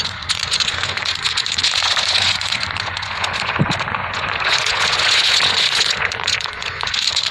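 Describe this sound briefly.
Glass marbles rolling down a channel in dry, packed sand, giving a steady gritty crackle with small clicks.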